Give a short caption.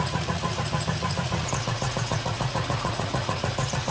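Single-cylinder Lister stationary diesel engine running steadily with a regular beat, belt-driving a borehole pump head.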